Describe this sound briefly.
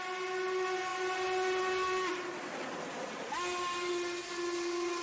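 Norfolk and Western 1218, a Class A 2-6-6-4 articulated steam locomotive, blowing its steam whistle in long steady blasts as it passes.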